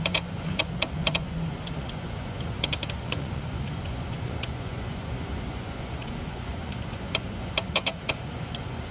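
City bus driving, its engine and road noise a steady low rumble with a low hum that fades out about one and a half seconds in. Several quick bursts of sharp clicking rattles break in: at the start, about two and a half seconds in, and twice near the end.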